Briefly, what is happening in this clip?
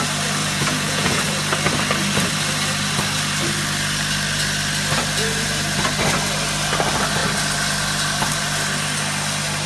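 Steady hum and hiss of automated factory machinery on an aluminum-tube laser marking line, with scattered light clicks and ticks from the tube-handling mechanisms.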